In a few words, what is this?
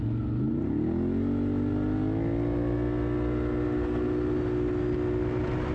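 ATV engine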